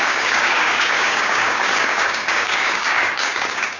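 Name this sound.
applause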